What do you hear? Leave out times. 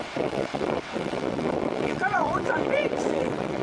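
Wind buffeting the camcorder microphone: a fluctuating, rumbling rush with sudden brief drops.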